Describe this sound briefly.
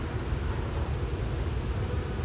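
Honeybees buzzing steadily as a hive is opened, with a few faint knocks as the wooden cover is pried loose with a hive tool.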